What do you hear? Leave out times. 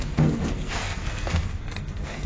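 Light metal clicks and knocks as the rotary part of a pump mechanical seal is drawn out of its gland along with the shaft sleeve.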